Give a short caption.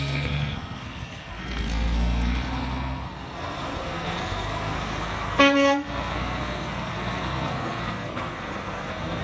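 Heavy diesel trucks running and pulling away, their engine sound swelling and fading several times.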